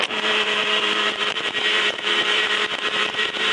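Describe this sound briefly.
Ski-Doo Safari snowmobile's two-stroke engine running steadily while riding along the trail, its pitch rising and falling slightly with the throttle.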